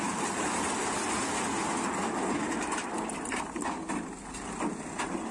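A load of rocks sliding off a tipped dump-truck bed and tumbling onto the ground: a dense rattling rush with scattered knocks, over the truck's engine running. It eases slightly near the end.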